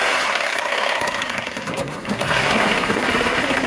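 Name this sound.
reciprocating saw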